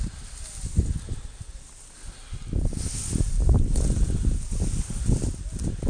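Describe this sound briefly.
A hunting dog pushing through tall dry grass: stems brushing and scraping against a low, dog-carried camera, with irregular footfalls and knocks. The sound rises and falls unevenly.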